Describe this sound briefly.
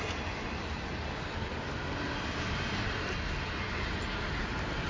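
Double-stack intermodal container cars of a freight train rolling past, a steady loud rumble of wheels on the rails.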